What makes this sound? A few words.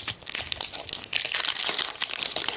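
plastic wrapper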